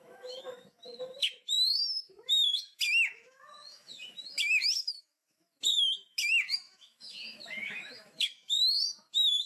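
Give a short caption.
Oriental magpie-robin (kacer) singing.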